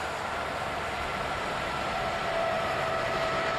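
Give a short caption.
Diesel-hauled train approaching and growing steadily louder, its engines droning low.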